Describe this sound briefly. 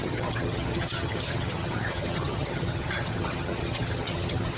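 Dogs playing and scuffling.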